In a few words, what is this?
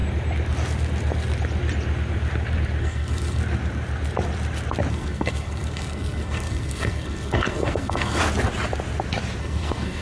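footsteps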